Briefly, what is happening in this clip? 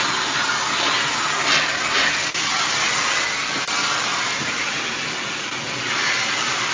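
Vacuum cleaner running: a steady, even hiss that holds without a break.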